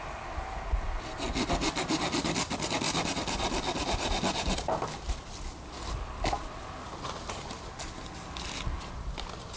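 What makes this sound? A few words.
scraping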